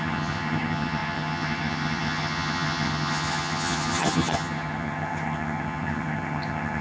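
Canada goose giving two short, loud honks in quick succession about three and a half seconds in, over a steady background hiss.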